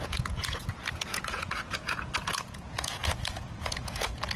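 Thin clear plastic being cut with a knife and worked in the hands to shape a makeshift spoon: irregular sharp crackles and clicks, several a second.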